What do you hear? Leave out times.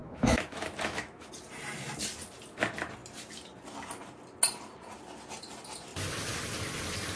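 Dishes and cutlery clinking as a table is cleared.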